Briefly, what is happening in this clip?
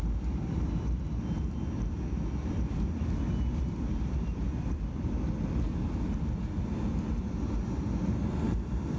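Boeing 737-800's CFM56-7B turbofan engines at takeoff thrust, heard from inside the cabin during the takeoff roll: a loud, deep, steady roar.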